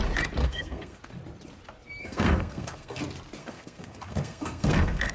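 Heavy wooden thuds and knocks of a door and booted feet in a small bare room. The loudest come about two seconds in and again about four and a half seconds in.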